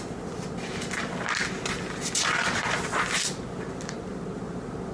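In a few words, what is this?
book pages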